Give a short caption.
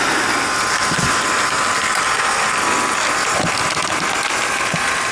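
Kato C44-9W model diesel locomotive running on DC with a steady high motor-and-gear whine and no sound decoder.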